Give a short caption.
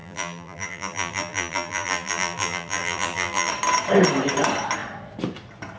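Metal clinks and scrapes.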